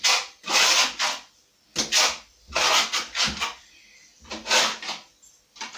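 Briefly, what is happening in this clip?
Steel plastering trowel swept across a wall, spreading and smoothing a skim coat of wet Thistle Multi-Finish plaster in repeated scraping strokes with short pauses between.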